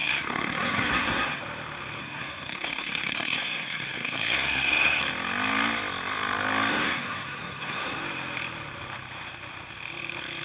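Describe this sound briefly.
450cc four-stroke motocross bike engine revving up and down again and again under hard riding, with a few short drops where the throttle is shut off.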